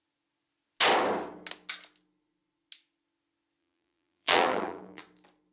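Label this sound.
pistol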